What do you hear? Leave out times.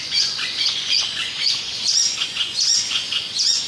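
Songbirds chirping and singing, many quick rising and falling notes overlapping.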